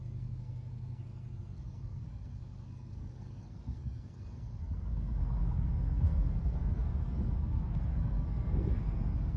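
1973 Ford Mustang Mach 1's V8 running steadily, then about five seconds in it turns louder and rougher as the car drives on the road, heard from inside the cabin.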